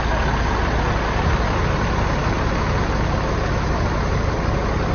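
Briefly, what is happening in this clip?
Diesel coach engines idling with a steady low rumble.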